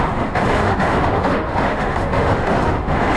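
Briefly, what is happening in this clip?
Large plastic wheelie bin being pulled along on its wheels.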